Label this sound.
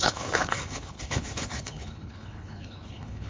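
cardboard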